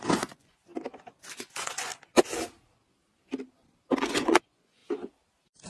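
A string of short rustling, scraping and tearing sounds as household items are handled, separated by brief silences; the last, about five and a half seconds in, is a utility knife slitting the tape on a cardboard box.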